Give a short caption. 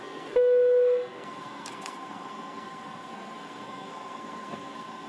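Steady hum and air noise of an airliner cockpit on approach.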